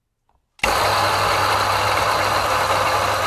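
Niche Duo coffee grinder with its 83 mm flat brew burrs starting up about a second in and grinding coffee beans at a pour-over setting: a sudden onset, then a loud, steady grinding noise over a motor hum.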